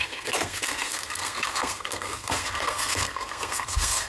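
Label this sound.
plastic packaging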